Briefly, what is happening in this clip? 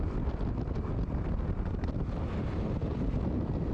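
Motor scooter engine pulling away.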